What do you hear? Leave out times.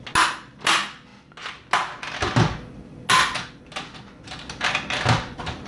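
Sharp plastic clicks and knocks, about a dozen at irregular intervals, as the instrument cluster's plastic faceplate and housing are handled and fitted back together.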